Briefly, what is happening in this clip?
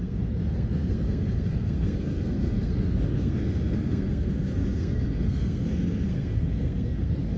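Norfolk Southern covered hopper cars rolling past: a steady, loud rumble of steel wheels on rail with clickety-clack.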